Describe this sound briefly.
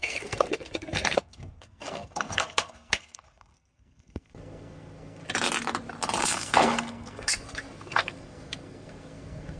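A car tyre rolling over hollow plastic toys, cracking and crunching them in several separate bouts of sharp cracks.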